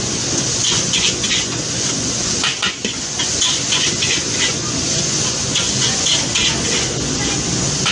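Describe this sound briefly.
A metal spatula scraping and clanking against a steel wok as fried rice is tossed and stirred, over a steady frying hiss.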